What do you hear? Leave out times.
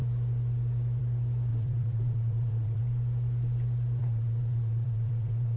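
A loud, steady low hum that holds one pitch without change, with a faint higher tone above it and a few faint soft clicks beneath.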